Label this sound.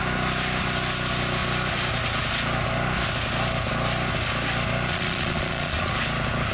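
engine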